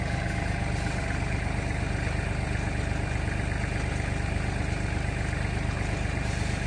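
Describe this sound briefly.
Kubota KL340 tractor's diesel engine running steadily under load.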